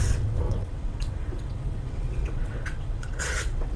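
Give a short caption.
Close-miked eating sounds: glass noodles and chewy rice cakes handled with chopsticks and eaten.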